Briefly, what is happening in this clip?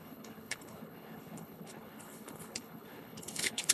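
Trading cards and their packaging being handled: scattered light clicks and rustles.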